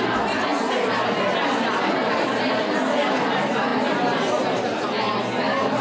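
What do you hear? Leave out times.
Many people talking at once in small-group discussions: a steady hubbub of overlapping conversation with no single voice standing out.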